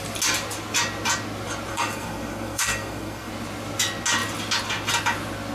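Irregular metallic clicks and taps from a screwdriver bit driven with a quarter-inch wrench, working the hidden screws on a ceiling fan's metal canopy.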